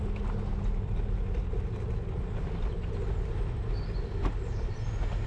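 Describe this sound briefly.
Bicycle rolling along a paved footpath, heard from a handlebar-mounted camera: a steady low rumble of tyres and wind, with scattered knocks and rattles as the bike goes over bumps in the path.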